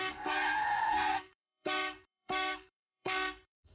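Car horn honking: one long blast, then three short toots in quick succession.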